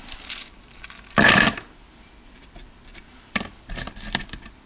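A short rattling clatter about one and a half seconds in, then a few light clicks as fingers pick through small plastic Plus-Plus building pieces on a tabletop.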